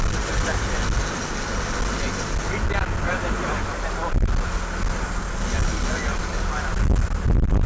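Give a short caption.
Sportfishing boat's engines running steadily under way, with wind and the wake rushing over the microphone.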